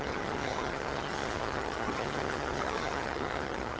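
Shallow river running over stones: a steady rush of flowing water.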